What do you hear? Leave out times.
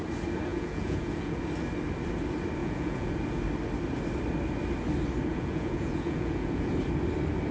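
Metro train pulling out of a station and gathering speed, heard from inside the car by the doors: steady running noise that grows louder as it goes.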